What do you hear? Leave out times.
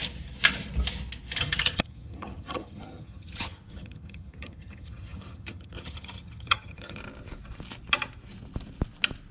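Thick charging cables being fed through the truck's old diesel filler passage.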